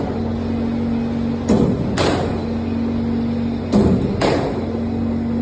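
Three pairs of sharp knocks, each pair about half a second apart and coming every two seconds or so: cricket balls fed to a batter in an indoor net and struck with a cricket bat. A steady hum runs underneath.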